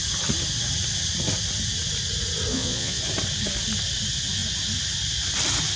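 Steady high-pitched drone of an insect chorus, with a few faint clicks on top.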